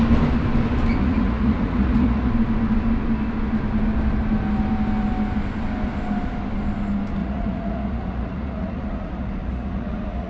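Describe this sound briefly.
Chiba New Town Railway 9100-series electric train with a Toyo Denki GTO-VVVF inverter, heard from inside the passenger car while running. A steady low hum sits over continuous rail and wheel noise.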